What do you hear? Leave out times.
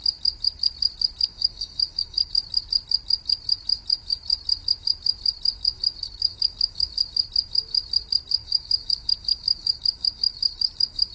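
A cricket chirping: a high-pitched chirp repeated in a steady, evenly spaced, rapid train without a break.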